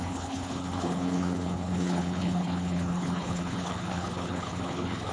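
Walk-behind lawn mower engine running steadily as it is pushed through grass, mowing.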